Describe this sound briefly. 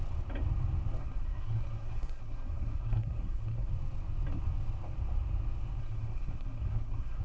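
Vehicle driving slowly over a rough dirt and gravel road: a steady low rumble of engine and tyres, with scattered knocks and rattles as the wheels go over rocks and ruts.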